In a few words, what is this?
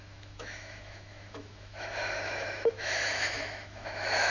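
clock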